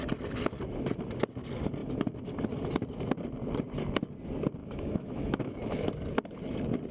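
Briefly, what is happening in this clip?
Alpine slide sled running fast down the chute: a steady rolling noise from its wheels on the track, broken by frequent small clicks and knocks as it goes over the joints and bumps.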